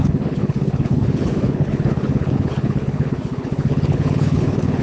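Engine of a motorized outrigger boat (bangka) running steadily under way, with water rushing along the hull and outriggers.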